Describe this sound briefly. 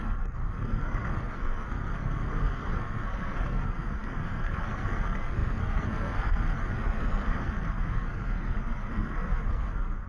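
Steady wind and road noise with engine rumble, picked up by an action camera riding on a moving vehicle in traffic.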